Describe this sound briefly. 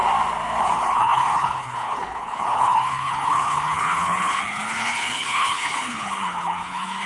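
Toyota 4Runner doing a burnout.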